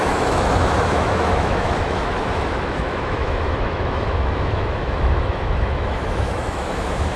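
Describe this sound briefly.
Twilight Express sleeper train, hauled by a pair of DD51 diesel locomotives, running past at a distance.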